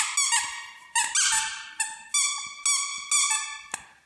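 Squeaky plush dog toy squeaked about ten times in quick clusters, each a shrill squeal with a short dip in pitch as it starts. A sharp click comes just before the end.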